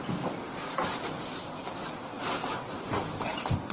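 A few faint knocks and clicks of things being handled on a workbench over quiet room tone: one about a second in and a sharper pair near the end.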